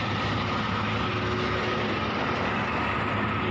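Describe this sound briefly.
Heavy diesel dump trucks hauling coal, running steadily.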